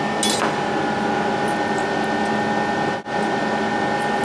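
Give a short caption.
A kitchen knife cutting squid into thin strips on a plastic cutting board.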